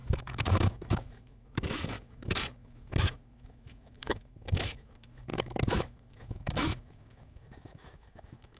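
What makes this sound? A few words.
cabinet hardware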